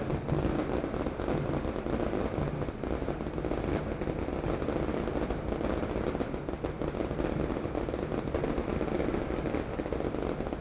內湖區湖濱里, Taipei City - Festivals
Traditional Festivals, The sound of firecrackers, Traffic Sound
Please turn up the volume a little. Binaural recordings, Sony PCM D100+ Soundman OKM II
Taipei City, Taiwan, 12 April 2014